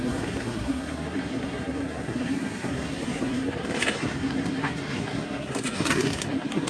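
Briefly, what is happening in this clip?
Mountain bike rolling fast along a packed-dirt forest trail: steady tyre noise with a constant hum, and the bike clattering over bumps.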